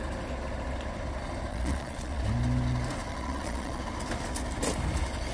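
1/12-scale garden railway train running along its outdoor track: a steady low rumble with a few light clicks, and a brief low hum about halfway through.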